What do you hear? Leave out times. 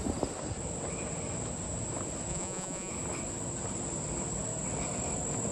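Insects such as crickets chirring steadily in a high-pitched drone, over a low rumble on the microphone.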